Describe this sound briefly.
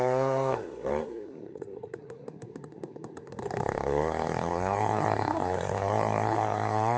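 Stihl 880 two-stroke chainsaw with a 50-inch Cannon bar cutting into a large fir trunk, the engine running hard under load, its pitch sagging and recovering as it bogs in the cut.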